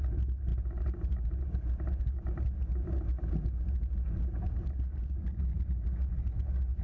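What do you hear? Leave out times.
Wind buffeting the microphone and water rushing and spraying along the hulls of a Hobie 20 racing catamaran sailing fast.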